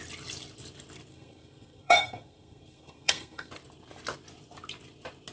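Spatula stirring mutton and water in an aluminium pressure cooker: liquid sloshing, with sharp knocks of the spatula against the pot, the loudest a little under two seconds in and another about a second later, then a few lighter taps.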